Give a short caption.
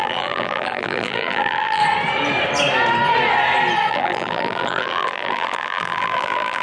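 Basketball dribbled on a hardwood gym court, repeated sharp bounces during live play, with voices echoing in the large hall.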